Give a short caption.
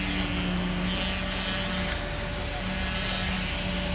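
Engine-driven machinery running steadily during a concrete slab pour, a continuous hum with a strong low tone and no clear change.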